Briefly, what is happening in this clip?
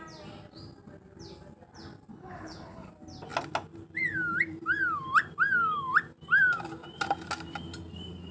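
Caged myna calling.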